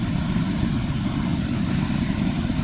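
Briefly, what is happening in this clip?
Steady low rumble of background noise that does not change, with no distinct events.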